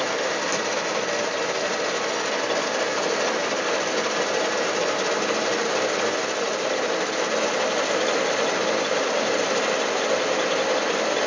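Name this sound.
metal lathe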